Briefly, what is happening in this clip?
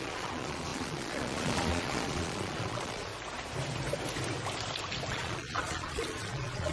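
Water sloshing and splashing steadily as a hippopotamus wades through a shallow pool.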